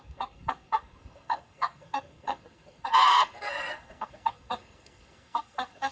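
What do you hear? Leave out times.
Naked-neck hen cackling.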